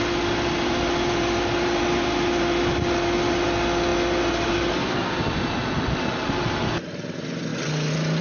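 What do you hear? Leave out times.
Diesel engine of a Volvo crawler excavator running steadily, with a constant humming tone over the engine noise.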